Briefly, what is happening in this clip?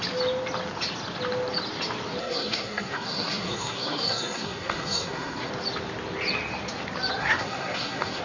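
Red river hogs rooting and snuffling with their snouts through dry straw and dirt: a steady scatter of small crunches and rustles. Small birds chirp high-pitched throughout.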